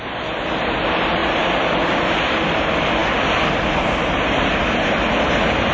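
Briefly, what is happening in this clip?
Diesel freight train.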